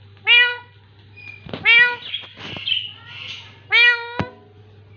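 Green parakeet imitating a cat: three loud mewing calls, each rising then falling in pitch, about one, two and a quarter, and four seconds in, with softer chattering between the second and third. A steady low hum runs underneath.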